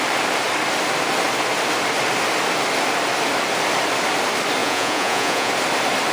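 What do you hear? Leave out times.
Many narrow-fabric needle looms weaving polyester boning tape, running together as one loud, steady mechanical noise with no pauses.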